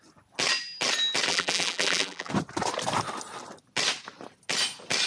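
A .22LR rifle firing a quick string of shots, with steel targets clanging and ringing as they are hit. The shots begin about half a second in, after a brief lull, and come irregularly in twos and threes.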